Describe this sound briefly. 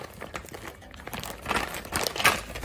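Clear plastic packaging crinkling and rustling as it is handled and pulled open by hand, with irregular small clicks from the hard plastic toy fruit pieces inside.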